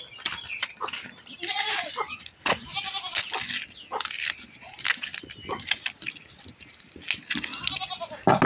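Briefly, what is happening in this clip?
Goats bleating several times, with scattered sharp clicks and knocks.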